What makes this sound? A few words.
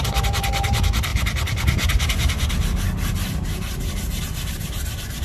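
sanding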